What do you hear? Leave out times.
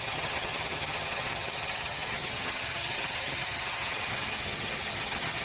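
Ford 1.3-litre petrol engine running, first at idle.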